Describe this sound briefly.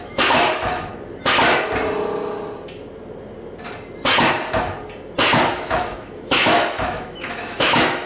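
MZ75 pneumatic power hammer striking red-hot 1144 carbon steel through its dies and a hand-held top tool, with sharp metal-on-metal blows.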